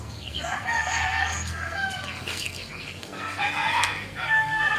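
Muscovy ducklings peeping in quick runs of short, high chirps. Longer drawn-out poultry calls come twice, about a second in and again near the end.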